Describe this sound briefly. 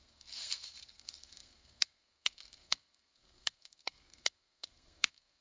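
A wooden stick used as a baton, knocking a knife down through a piece of pine on a stump.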